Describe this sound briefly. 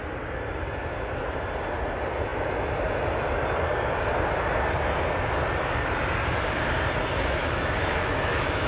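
Boeing 747-400's four jet engines on final approach.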